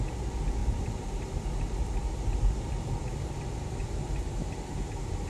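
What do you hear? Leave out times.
Cabin noise of a Chevrolet Captiva on the move: a steady low rumble of engine and road, with a few brief sharp clicks.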